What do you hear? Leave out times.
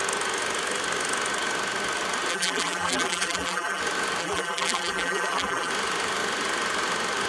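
A small motor running steadily, with a constant high whine over an even whirring noise.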